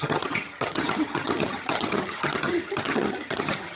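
Laundry being washed by hand in river water: sharp, irregular slaps and knocks, several a second, as wet cloth is beaten and worked, with people talking.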